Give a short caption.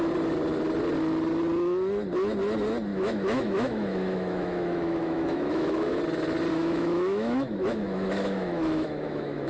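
Yamaha Banshee ATV's twin-cylinder two-stroke engine running under way on a dirt trail, heard from on board.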